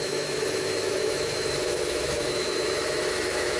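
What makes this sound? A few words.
drill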